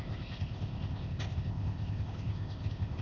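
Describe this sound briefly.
Pakistan Railways GEU-40 diesel-electric locomotive pulling a passenger train away from a stop, its engine under load giving a heavy low rumble with a faint steady whine, as the coaches roll past on the rails.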